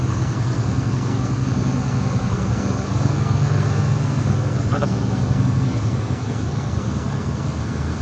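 Tractor diesel engine running steadily, heard from the cab; it grows a little louder about three seconds in and eases back shortly after six seconds.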